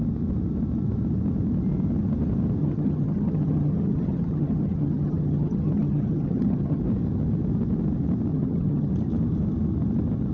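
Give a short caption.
Boeing 737-900ER's CFM56-7B turbofan engines at takeoff power, heard from inside the cabin as a loud, steady low roar during the takeoff roll.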